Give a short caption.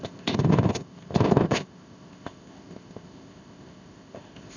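Workbench assembly sounds as wooden frame pieces are handled and clamped: scattered knocks and clicks over a steady low hum.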